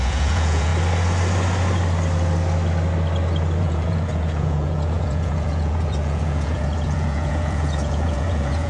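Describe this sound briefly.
Diesel engine of a heavy earthmoving machine running under load with a steady low rumble.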